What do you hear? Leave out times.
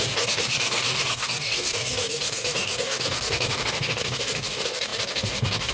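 Sanding block with sandpaper rubbed rapidly back and forth over cured Bondo body filler on a car body panel: a steady, scratchy rasp made of quick strokes.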